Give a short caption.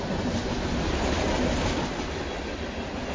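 Freight train cars, loaded gondolas and double-stack container well cars, rolling past: a steady rumble of steel wheels on rail with a clickety-clack of wheels over rail joints.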